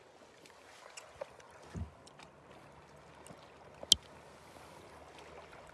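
Lake water lapping against a kayak's hull as a faint, steady wash, with scattered small knocks. There is a low thump about one and a half seconds in and a single sharp click about two-thirds of the way through.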